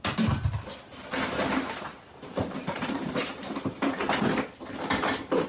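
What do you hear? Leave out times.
Someone rummaging for something: several sharp knocks and clatters, with rustling in between.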